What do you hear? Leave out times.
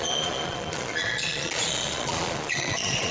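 Badminton rally on a wooden sports-hall floor: sharp racket strikes on the shuttlecock and short squeaks of court shoes, echoing in the large hall.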